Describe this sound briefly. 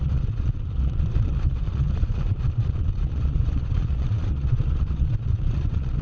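Cruiser motorcycle running steadily at highway speed, its engine drone mixed with heavy wind buffeting on the microphone.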